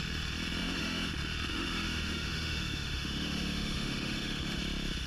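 Yamaha YZ250F dirt bike's single-cylinder four-stroke engine running steadily at low speed as the bike rolls along a gravel road.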